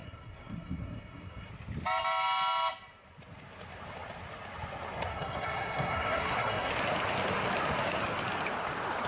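A single short blast, under a second long, on a 7¼-inch gauge miniature railway locomotive's whistle about two seconds in. After it a rushing noise grows steadily louder.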